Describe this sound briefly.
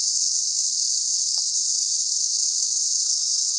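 A dense insect chorus keeps up a steady, unbroken high-pitched buzz.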